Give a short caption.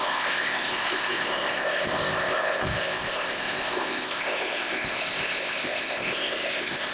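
Metal shovel blade scraping along a concrete floor as it pushes loose maize silage.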